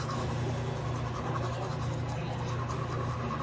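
Toothbrush scrubbing teeth in rapid, steady back-and-forth strokes, over a steady low hum.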